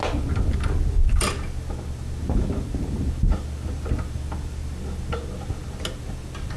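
A few scattered light clicks and taps of a metal pop-up sink drain's parts being handled and fitted by hand, the sharpest about a second in.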